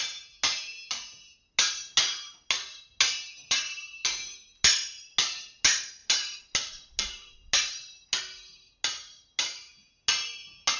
Soundscapes > Urban
Säbel Kampf / Saber fight
Säbel Kampf mit echtem Kung Fu Säbel. Saber combat with real kung fu sabers.
kungfu, sword-slash, sword, Knights